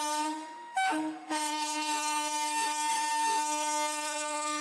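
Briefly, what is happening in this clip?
Indian Railways express locomotive's horn sounding a series of about five long blasts with short toots between them as the train approaches.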